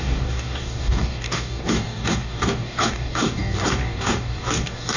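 Walnuts being chopped: an even run of short, sharp clicks and knocks, about two to three a second.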